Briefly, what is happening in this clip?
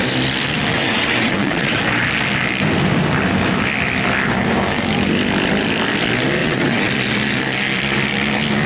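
Several racing ATV (quad) engines running hard on a motocross track, a continuous mixed drone that rises and falls in pitch as the riders rev, shift and back off.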